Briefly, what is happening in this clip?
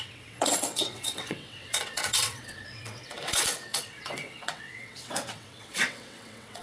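Sharp clicks and knocks as the rifle is handled on the bench.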